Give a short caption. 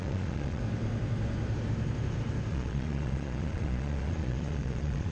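Steady drone of a Tecnam light aircraft's piston engine and propeller in flight, heard from inside the cockpit.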